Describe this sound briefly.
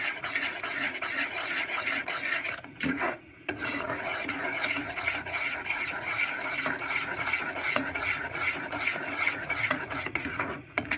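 A spoon stirring and scraping around an aluminium saucepan of thick, boiling jaggery syrup, with the syrup sizzling as it cooks down to golden syrup.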